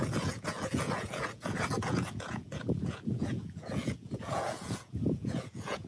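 Wind buffeting the microphone in uneven gusts, a low rumble that covers everything else.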